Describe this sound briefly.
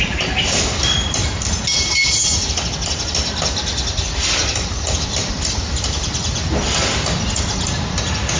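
Outdoor ambience.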